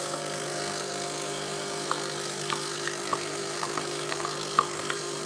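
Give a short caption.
Rowenta Prelude ES 5100 espresso machine's 15-bar pump running with a steady hum as it pushes hot water through the portafilter during the espresso shot.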